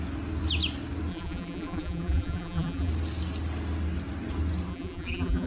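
Ducklings peeping: a pair of short, high, falling peeps about half a second in, and a few more near the end, over a steady low hum.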